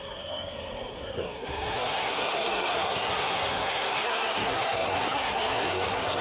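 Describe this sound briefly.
Football stadium crowd: high whistles over a steady crowd noise.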